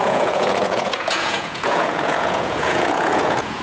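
Skateboard wheels rolling over a stone-paved surface: a loud, steady, rough rolling rumble that drops away sharply about three and a half seconds in.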